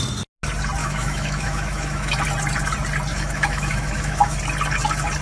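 Water running steadily from a tap into a sink over a wet cat. It starts just under half a second in, after a brief break.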